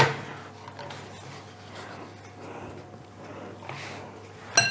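Pasta dough being handled at a hand-cranked chrome pasta machine: soft rubbing of the thin dough sheet, a sharp knock just after the start and a short ringing metal clink near the end.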